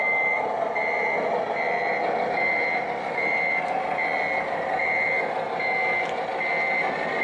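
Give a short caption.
RC tipper truck's sound module playing a reversing beeper.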